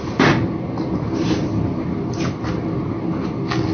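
A sharp knock about half a second in, then a few faint clicks of a fork picking at food in a container, over a low steady hum.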